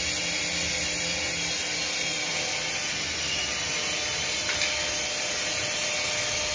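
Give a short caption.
Small electric motors and spinning rotors of toy RC helicopters, a steady high-pitched whine made of several tones at once.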